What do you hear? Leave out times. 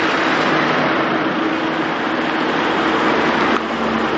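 Street sound with a motor vehicle engine running steadily under a constant hum.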